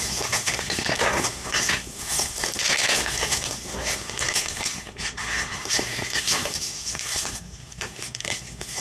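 Paper rustling and crinkling as the thick, mixed-paper pages of a chunky handmade junk journal are handled and turned. The loudest rustle comes about three seconds in.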